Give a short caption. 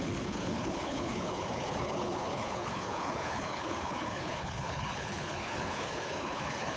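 Freight train passing: the locomotive's low drone and whine build up.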